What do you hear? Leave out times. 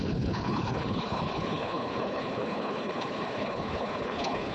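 Brazing torch flame burning with a steady hiss while it heats the copper return-bend joints of an air-conditioner condenser coil.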